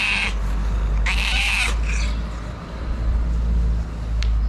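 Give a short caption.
Calico cat meowing.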